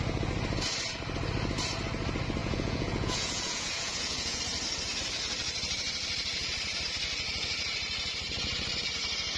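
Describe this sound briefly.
Homemade circular sawmill running and ripping a large acacia log lengthwise: a steady loud mechanical din.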